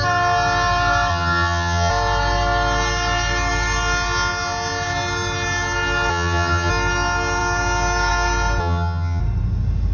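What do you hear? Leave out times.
Wisconsin & Southern diesel locomotive's air horn sounding for a grade crossing: a long blast, a short one.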